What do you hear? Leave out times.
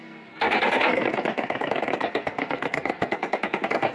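Mounted machine gun firing in bursts: three short bursts.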